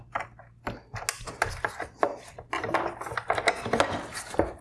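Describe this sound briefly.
Plastic parts of an LED headlight clicking, knocking and scraping as the inner projector and its wire harness clip are worked loose from the black plastic housing.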